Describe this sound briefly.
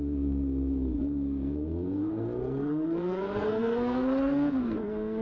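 Honda motorcycle engine with an open exhaust, heard from the rider's seat. It runs steadily and eases off.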